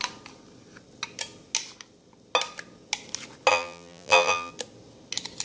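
A kitchen utensil clinking and scraping against a container and a glass blender jar as thick whole cream is spooned in: about seven separate sharp clinks, some ringing briefly.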